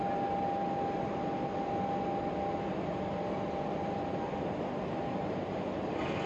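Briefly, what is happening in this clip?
Gas burners of a 45-tonne aluminium holding furnace firing.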